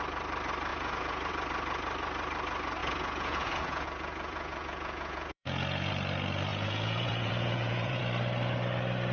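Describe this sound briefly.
Tractor engine running.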